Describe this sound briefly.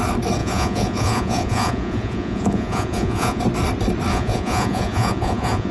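A coin-like scratching token scraping the latex coating off a lottery scratch-off ticket in quick repeated strokes.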